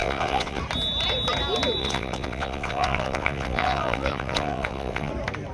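Many voices of football players and onlookers shouting and talking over one another. About half a second in, a single steady whistle blast lasts about a second, blown after a tackle.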